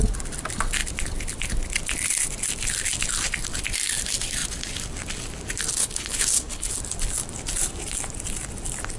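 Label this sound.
dog eating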